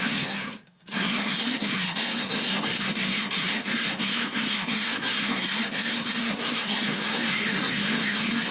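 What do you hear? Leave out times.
Silicon carbide sharpening stone rubbed back and forth on a glass plate over loose coarse silicon carbide grit and water: a loud, continuous gritty grinding in quick, even strokes as the grit wears the stone flat.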